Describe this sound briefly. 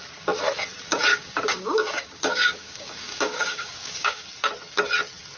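Metal spatula scraping and clacking against a small frying pan as sliced okra is stir-fried, with a steady sizzle underneath.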